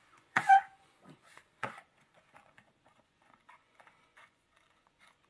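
Two sharp knocks from the plastic torch rig being handled, about a second and one and a half seconds in, the first the louder with a brief ring. Light clicks and taps follow.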